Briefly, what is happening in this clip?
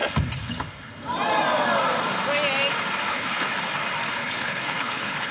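Table tennis rally.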